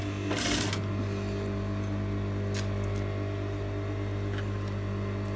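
Steady low hum from an industrial sewing machine's motor idling, the machine not stitching. A brief rustle of cloth being handled comes about half a second in, with a few faint clicks later.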